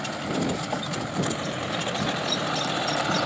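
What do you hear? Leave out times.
John Deere tractor pulling a Gomadhi round straw baler through rice straw, the engine and baler running and heard faintly as a steady clattering noise.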